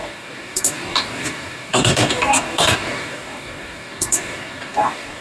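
Computer keyboard keystrokes, typing a short word: a quick run of key clicks about two seconds in, with a few scattered single clicks before and after.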